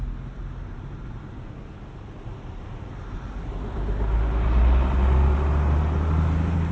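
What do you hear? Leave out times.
Road traffic at a city intersection: several cars and a small van drive past one after another, engine rumble and tyre noise swelling and fading.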